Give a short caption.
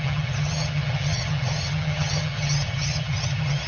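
Steady low engine hum running throughout.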